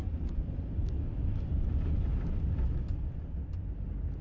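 Steady low rumble of a Volvo truck's engine and road noise, heard from inside the cab while driving.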